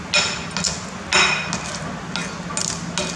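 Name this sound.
bowl and spatula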